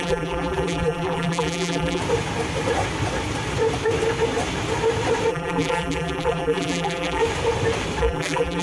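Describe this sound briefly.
Coal truck's diesel engine running at low speed, heard from inside the cab.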